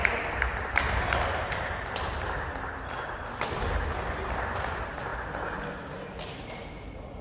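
Badminton rally in a hall: sharp racket hits on the shuttlecock and short squeaks of court shoes on the wooden floor, ringing in the hall. The sounds die down over the last couple of seconds.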